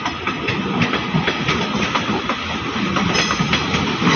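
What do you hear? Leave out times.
KRL Commuter Line electric multiple-unit train running past on the nearby track, wheels clicking over rail joints, some clicks in pairs.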